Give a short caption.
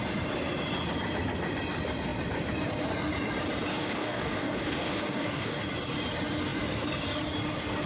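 Double-stack intermodal freight cars of a Florida East Coast train rolling past a grade crossing.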